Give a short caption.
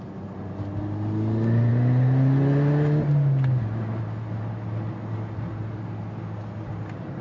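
Volkswagen Golf R's turbocharged four-cylinder engine through a 42 Draft Designs downpipe and Remus cat-back exhaust, cruising at low revs with wind noise from open windows.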